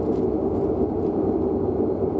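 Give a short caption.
Inside the cabin of a De Havilland Canada Dash 8 Q400, its Pratt & Whitney Canada PW150A turboprop and six-bladed propeller run steadily while the aircraft taxis: a constant, even drone with a strong low hum and no rise in power.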